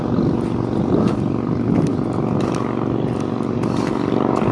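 A steady engine drone, holding one pitch, with a few faint knocks over it.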